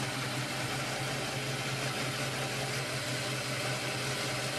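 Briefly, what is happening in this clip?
A 1971 Plymouth Barracuda's 340 four-barrel V8 idling steadily.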